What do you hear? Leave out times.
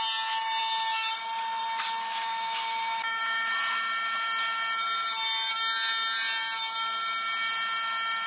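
Pencil scratching along a steel ruler on a pine board in several spells of strokes.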